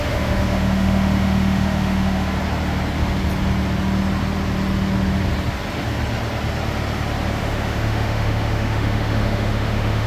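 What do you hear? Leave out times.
A 2018 Toyota Corolla's engine idling: a steady low hum whose pitch shifts slightly a couple of times, with no siren sounding.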